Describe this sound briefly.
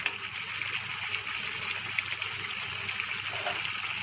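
Thick prawn-and-potato posto gravy simmering in a frying pan on the stove, a steady sizzling hiss as it reduces, with a few faint clicks.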